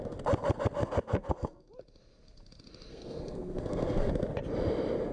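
Airsoft AK47-style electric rifle firing a rapid full-auto burst of about a second and a half, roughly nine or ten shots a second. After a short lull, a steady rushing noise builds over the last few seconds.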